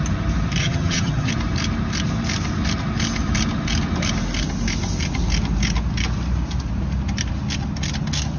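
Ratchet wrench clicking in quick runs of strokes while bolts on the AC compressor and its mounting bracket are turned, over a steady low rumble.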